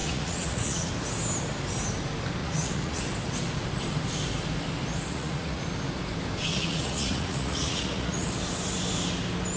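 Small birds chirping in short, irregular high bursts, over a steady low hum.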